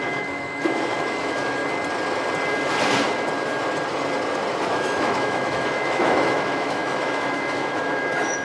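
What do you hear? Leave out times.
Factory machinery running steadily.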